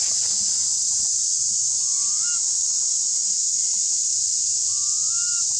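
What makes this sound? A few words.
macaque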